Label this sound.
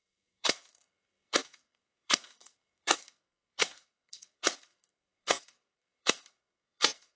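airsoft gun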